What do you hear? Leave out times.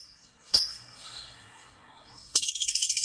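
Lovebird calling.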